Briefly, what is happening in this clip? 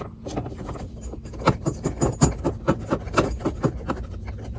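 Irregular small clicks and light metallic rattles of hand tools on an RC buggy's front end, as a hex driver and nut driver work the screws of an aluminium shock tower and shocks.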